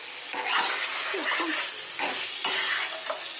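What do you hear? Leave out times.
Chicken in a thick green coriander-yoghurt masala sizzling in a wok.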